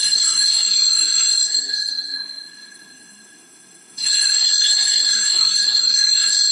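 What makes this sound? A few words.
altar bell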